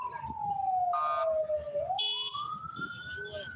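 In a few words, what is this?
siren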